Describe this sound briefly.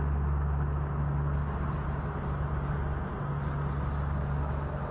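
Road traffic driving past on wet asphalt.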